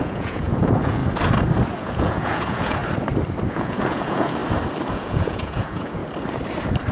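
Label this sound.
wind noise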